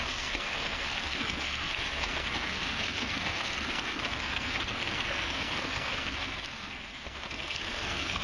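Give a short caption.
Steady rushing hiss of sea water and wind heard from a moving boat.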